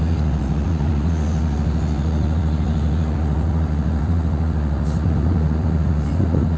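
Boat engine running steadily: a low, even drone with a steady hum.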